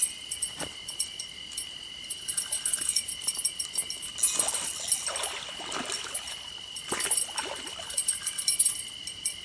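Night insects chirring in a steady high drone, with a few brief splashes of water as a hooked flathead catfish is fought in close.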